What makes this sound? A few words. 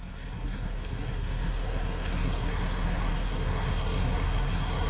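tractor engine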